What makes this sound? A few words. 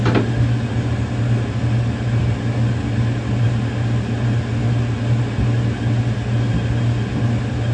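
room tone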